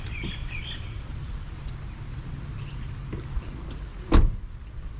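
A Toyota Prius car door shutting with a single sharp thump about four seconds in. Birds chirp briefly at the start over a steady low background noise.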